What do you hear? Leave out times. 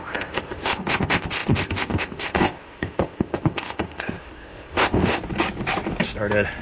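Hand socket ratchet clicking in several quick runs, with short pauses between, as 9/16-inch door hinge bolts on a Chevy pickup are backed out.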